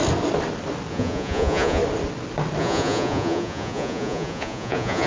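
Dough scraper cutting through soft dough and scraping across a wooden pastry board: soft rubbing strokes with a couple of light taps.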